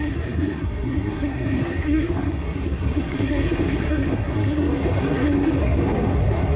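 Freight train of tank cars and autorack cars rolling past close by: a steady low rumble of wheels on rail. Over it runs a low droning tone that breaks off and returns every second or so. The train grows a little louder toward the end.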